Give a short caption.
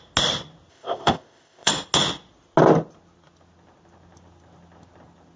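Hammer blows on a steel punch driving the old wooden handle out of the eye of a rusty hatchet head clamped in a bench vise, metal on metal with a ringing tone. The blows come in quick runs of four to six.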